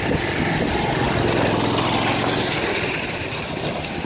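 A motor vehicle engine running, with a rapid low pulsing that swells about two seconds in and then eases off.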